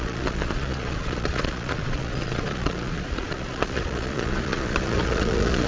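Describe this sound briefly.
Steady rain on a city street, with traffic on the wet road.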